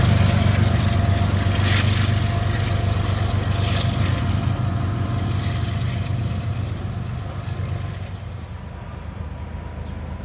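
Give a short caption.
Freight train on the rails: a coal train's diesel locomotives and hopper cars rumble past and fade away.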